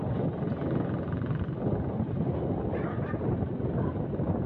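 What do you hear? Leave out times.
Steady wind buffeting the phone microphone over road traffic noise.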